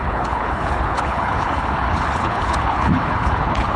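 Footsteps on asphalt, faint and regular, over a steady outdoor background hiss, with one brief low sound about three seconds in.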